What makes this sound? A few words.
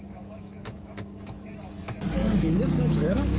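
gas burner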